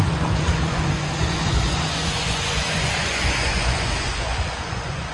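Wet city street in the rain: a steady hiss of rain and tyres on wet road, with a vehicle engine humming steadily and then fading away about three seconds in.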